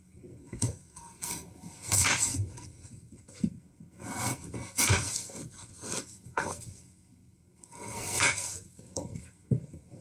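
Kitchen knife cutting through peeled raw potatoes on a wooden cutting board, the blade knocking the board as each cut finishes. Three louder cuts come about three seconds apart, with lighter taps and knocks between them.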